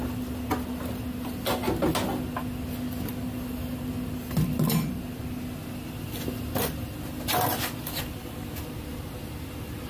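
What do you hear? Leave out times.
Steady low hum of running shop machinery, with a handful of scattered knocks and clanks of metal.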